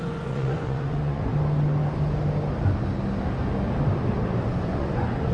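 Indoor shopping-mall ambience: a steady low hum and rumble with a faint wash of background sound.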